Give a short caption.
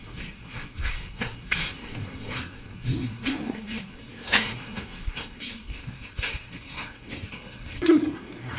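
Footsteps and handling knocks from walking through a narrow cave passage, with many short clicks and several heavy low thumps, and indistinct voices of other people in the background.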